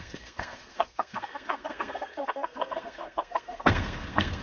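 Silkie chickens clucking with many short, quick calls. About four seconds in, a rustling noise of movement starts.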